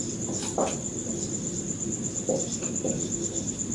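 An insect's steady high-pitched trill in fast, even pulses, with a few short, soft taps.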